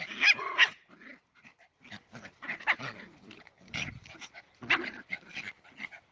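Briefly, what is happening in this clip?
A German Spitz mother dog and her puppy play-fighting, vocalising at each other in irregular bursts.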